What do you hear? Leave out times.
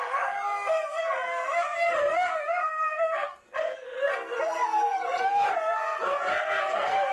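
Several huskies howling and roo-rooing loudly together, their sliding, wavering calls overlapping into a chorus. It is excited vocalising at the prospect of a walk.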